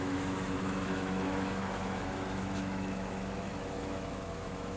Eckernförder Str., Kronshagen, Deutschland - Power mower noise
Infernal noise of two power mower. Zoom H6 recorder, xy capsule